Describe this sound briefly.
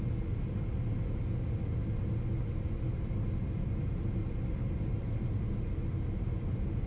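Steady cabin noise inside a Boeing 777-300ER on final approach: the low rumble of its GE90-115B turbofans and the airflow, heard from a window seat beside the engine.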